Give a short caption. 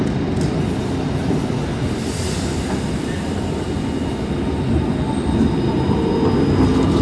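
Melbourne W2-class electric tram running on steel street rails.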